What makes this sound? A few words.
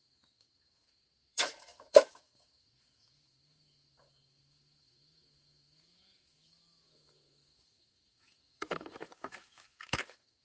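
objects clattering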